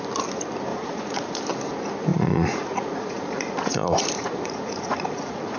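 A person chewing a bite of Slim Jim meat stick, faintly, with a short hum about halfway through and a spoken "oh" near four seconds in.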